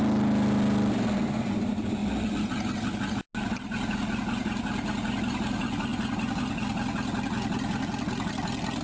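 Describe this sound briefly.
Pontiac 326 V8 boat engine idling through open transom exhausts, water-cooled from a hose on the trailer.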